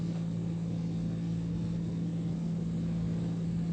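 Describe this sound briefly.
Light aircraft's engine and propeller droning at a steady pitch, heard from inside the cabin.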